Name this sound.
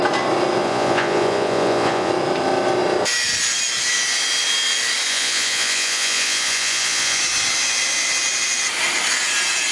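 angle grinder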